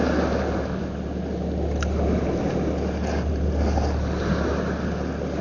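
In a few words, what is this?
sea waves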